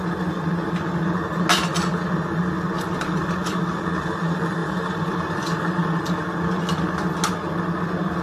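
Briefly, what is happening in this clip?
Gas burner firing steadily into a small coffee-can furnace, a constant rushing noise, with a few sharp metallic clinks as the furnace lid and tongs are handled.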